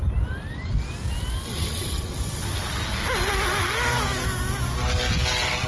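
Mikado Logo 200 electric RC helicopter spooling up, its whine rising in pitch, then running louder with a wavering rotor and motor tone from about two and a half seconds in.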